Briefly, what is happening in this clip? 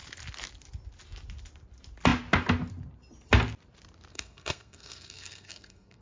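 Rummaging among containers on a workshop storage shelf: rustling and crinkling.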